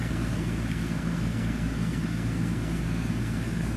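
A steady low hum with no distinct sounds in it: room tone.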